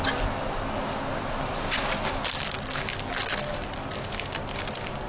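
Thin plastic produce bags crinkling in quick, irregular crackles as bagged avocados are handled, over a low steady hum.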